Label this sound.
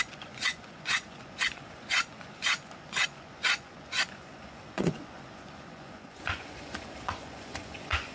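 hand tool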